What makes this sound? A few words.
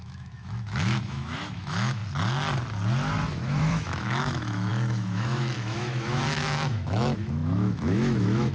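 truck engine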